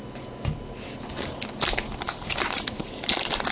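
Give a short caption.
Foil wrapper of a Topps Strata football card pack being torn open and crinkled by hand.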